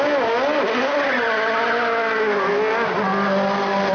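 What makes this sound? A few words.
race car engine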